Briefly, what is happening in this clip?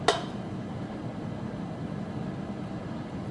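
Steady background hum in a lab room.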